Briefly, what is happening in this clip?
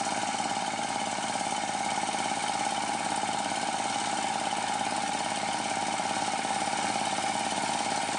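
Chinese D30 diesel engine of a water-channel ditching machine running steadily under load as it digs through a wet rice field.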